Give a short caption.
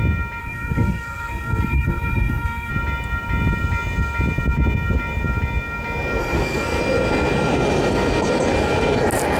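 Level crossing warning bells ringing steadily while an Auckland AM class electric multiple-unit train approaches.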